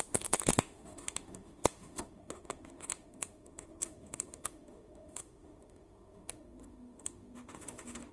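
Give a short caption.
Thin clear plastic food container crackling and clicking as a sticky rice cake is pulled out of it by hand.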